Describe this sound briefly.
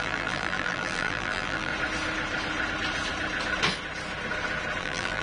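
Band sawmill machinery running steadily without cutting, a constant mechanical hum.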